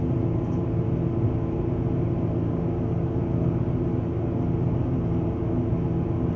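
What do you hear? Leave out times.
PESA ATR 220 diesel railcar heard from the driver's cab, its diesel engine running with a steady hum. A few sharp clicks and knocks come through.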